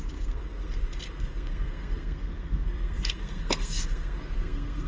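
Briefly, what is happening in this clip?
Scattered light clicks and taps of small objects being handled, with a few sharper knocks, over a steady low rumble.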